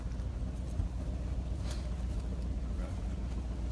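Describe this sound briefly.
1937 Ford fire truck's flathead V8 idling steadily with the truck standing.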